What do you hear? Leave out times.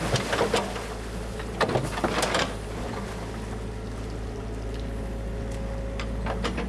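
New Holland mini excavator engine running while its bucket scrapes and knocks against debris at a culvert mouth.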